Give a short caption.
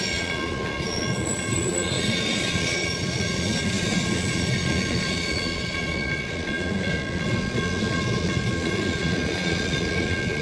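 Freight cars rolling past on steel rails, with steady high-pitched wheel squeal.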